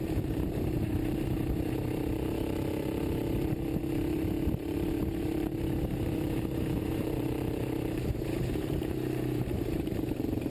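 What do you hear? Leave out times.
Dirt bike engine running under way, heard from a camera mounted on the bike.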